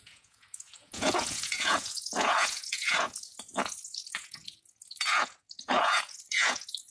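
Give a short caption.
Metal slotted spatula scraping and clanking against a metal kadai in a long run of short strokes, fried fish pieces being stirred and lifted out of the hot oil.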